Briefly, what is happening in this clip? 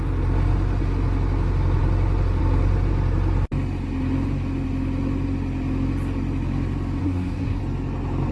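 JCB 3DX backhoe loader's diesel engine running steadily.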